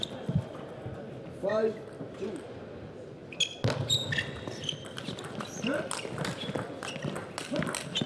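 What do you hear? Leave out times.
Table tennis rally.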